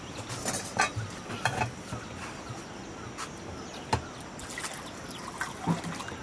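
Water splashing and trickling as a metal water vessel is tipped out, with scattered short knocks of metal pots being handled.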